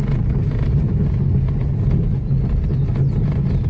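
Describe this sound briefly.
Car moving slowly, with a steady low rumble of engine and road noise.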